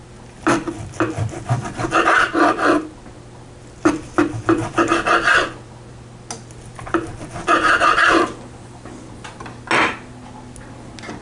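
Knife sawing back and forth through the crusty bark of a smoked brisket on a wooden cutting board, in three bouts of rasping strokes. A single sharp knock follows near the end.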